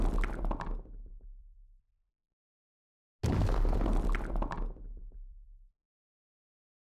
Sound effects > Natural elements and explosions
custom rock impact sounds 09232025
impactful, impact, boom, elements, hit, blast, earth, rock, fall, superpower, explosive, meteor, rocks, big, crater, boulder, debris, elemental, superhero, anime, designed, astroid, fate, natural, huge